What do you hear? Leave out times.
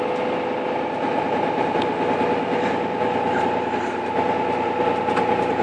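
Cabin noise inside a moving bus.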